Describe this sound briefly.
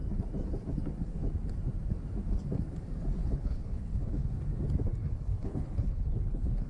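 Car cabin noise while driving slowly: a steady low rumble of tyres and engine, with wind buffeting the microphone.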